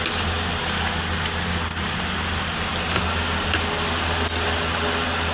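Eating sounds: a spoon and fork clicking and scraping on a plate of rice a few times, with soft chewing between, over a steady low hum.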